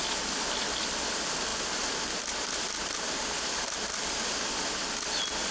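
Steady background hiss with no speech, with a quick run of faint clicks about two and a half seconds in and a few more near the end.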